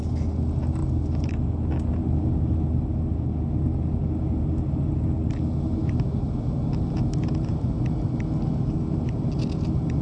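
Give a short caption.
Jet airliner's engines and airflow heard inside the passenger cabin: a steady, loud rumble with a low hum, and a few faint clicks from cabin fittings now and then.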